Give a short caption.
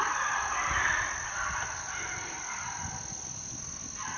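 A pack of beagles baying as they run a rabbit track, many short overlapping cries repeating throughout, over a steady high drone of insects.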